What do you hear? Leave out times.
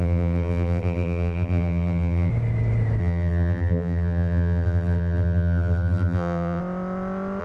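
Honda CB650F's inline four-cylinder engine running through a CS 4-into-2-into-1 full aftermarket exhaust, under way.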